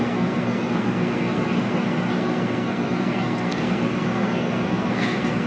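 1983 Kenmore convection microwave running on its microwave setting at full power, drawing about 1400 watts: a steady electrical hum over a constant whir.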